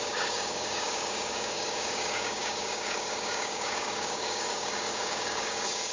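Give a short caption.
Everlast Power Plasma 60 plasma cutter's arc hissing steadily as the CNC machine torch cuts sheet metal, over a steady hum that is likely the downdraft table's dust-collector blower. The hiss dips briefly a few times.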